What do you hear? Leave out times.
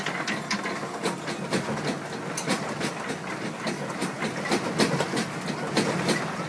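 Objects on metal wire shelving rattling and clattering in a room shaken by an earthquake: a dense, irregular run of clicks and knocks.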